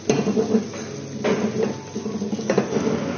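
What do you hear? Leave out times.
An omelette sizzles steadily in a frying pan on a gas burner.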